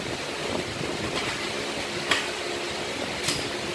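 Steady fan-like hum with two sharp clicks about a second apart, from steel putty knives knocking and scraping against each other and the bucket lid as putty is worked on the blades.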